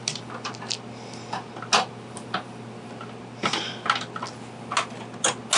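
Light, irregular clicks and taps of small hardware being handled as the rear expansion-slot bracket plate of a Lian Li O11 Dynamic Mini PC case is unscrewed and worked loose, with one sharper click near the end.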